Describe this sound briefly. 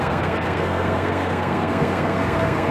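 Motorboat engine running steadily under way: a constant drone over an even rushing noise, with no change in pitch.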